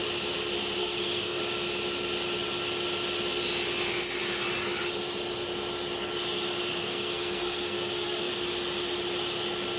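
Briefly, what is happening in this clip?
Clacks and knocks of wood and metal as boards and a spacer block are handled at a table saw fence.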